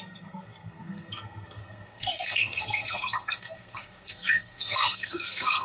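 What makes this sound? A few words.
kitchen sink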